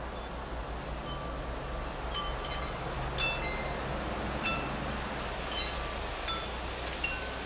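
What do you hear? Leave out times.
Wind chimes sounding irregularly.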